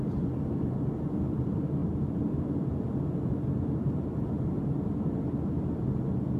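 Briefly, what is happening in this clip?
Steady low rushing noise of an airliner in cruise flight, heard inside the passenger cabin.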